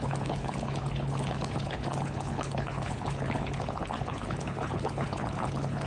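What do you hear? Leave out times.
A pot of vegetable and shrimp soup boiling: steady bubbling with many small pops, over a low steady hum.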